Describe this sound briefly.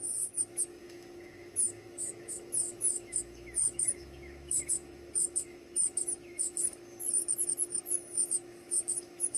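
Northern cardinal nestlings begging for food.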